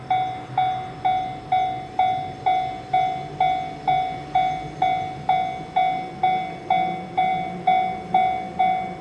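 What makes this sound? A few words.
crossing bell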